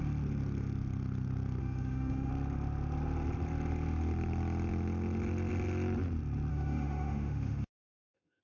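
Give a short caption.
BMW F850GS's 853 cc parallel-twin engine heard from on board while riding, its pitch rising and falling as it accelerates and changes gear.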